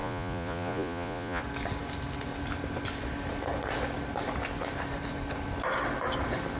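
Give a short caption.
Close-miked eating by hand: wet chewing, lip smacks and sticky finger sounds as chicken curry and rice are mixed and eaten. Short, irregular clicks and smacks come throughout.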